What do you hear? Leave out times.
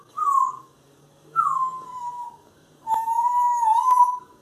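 Pet parrot giving a run of whistled, whine-like calls: three shorter calls that slide down in pitch.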